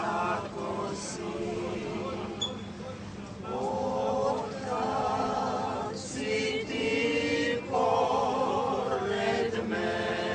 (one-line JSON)
{"title": "trg bana josipa jelacica, cafe", "date": "2010-06-10 21:02:00", "description": "we\ne having a drink when the 8 people at the next table show their choral talent, this was done during the sitting down part of our EBU Radio Drama workshop sound walk with Milos", "latitude": "45.81", "longitude": "15.98", "altitude": "134", "timezone": "Europe/Zagreb"}